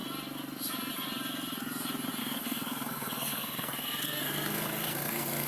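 Small 125 cc sport quad (ATV) engine running at low revs with a steady, fast pulsing beat. It falls away right at the end.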